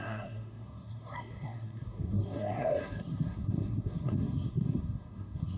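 A small child's high-pitched vocal calls, one gliding up and down near the start and another about two and a half seconds in. Low rumbling noise fills the second half.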